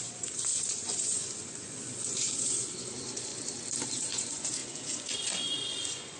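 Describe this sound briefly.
Irregular crinkling and light clicks from handling thin disposable plastic cups and dry potting mix.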